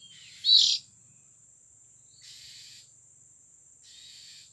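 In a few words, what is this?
magpie-robin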